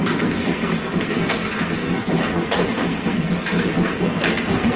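Passenger train rolling slowly, heard from inside the coach: a steady rumble of the wheels on the track, with a sharp wheel click over a rail joint about once a second.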